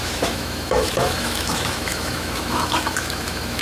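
Cooked potato slices and broth poured from a pot into a stainless steel container of salted yeolmu greens: soft wet splashes and drips, with two sharp taps about a second in.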